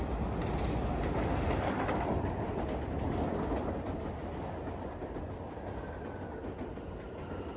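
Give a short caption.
An R160A New York City Subway train pulling into a station on an elevated steel line and braking to a stop.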